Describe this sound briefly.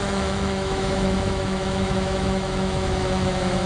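Electric motors and propellers of a camera-carrying drone, heard close from its onboard camera: a steady whine of several tones that slide up and down as the motors change speed.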